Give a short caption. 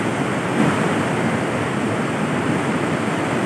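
River water flowing, a steady rush that does not let up.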